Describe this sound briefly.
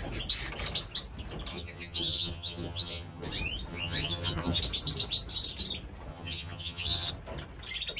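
A mixed flock of small aviary birds, canaries and budgerigars, chirping and twittering together in a dense, continuous chatter of high chirps.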